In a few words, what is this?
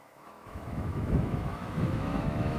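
motorcycle engine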